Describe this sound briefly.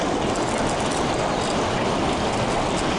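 Steady rushing of a fast, rocky mountain river.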